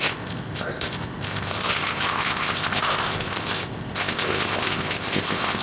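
Crumpled newspaper packing crinkling and rustling in irregular bursts as a hand pulls it out of a shipping box.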